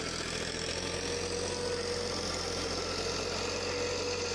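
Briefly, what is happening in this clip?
Tractor's diesel engine running steadily under load, with a steady whine over the low engine note.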